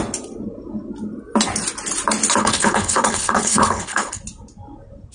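A metal spoon beating thick malpua batter in a steel bowl: quick, irregular clicks and scrapes, strongest from about one and a half to three and a half seconds in, then fading away.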